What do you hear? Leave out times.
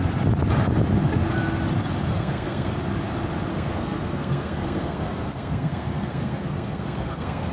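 Engines of cargo-handling machinery running at a container pier: trucks, a container forklift and the ship's cranes.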